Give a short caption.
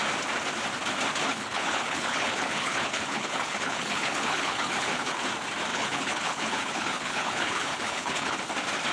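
Steady rain falling on a corrugated metal roof, a dense patter of drops.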